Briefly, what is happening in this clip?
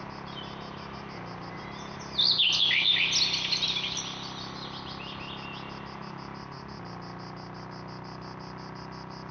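Birds chirping over a steady insect trill and a low hum, in an outdoor nature ambience.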